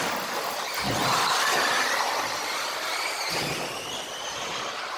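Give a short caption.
Radio-controlled buggies running on an indoor carpet track, their high-pitched motor whine rising and falling with the throttle.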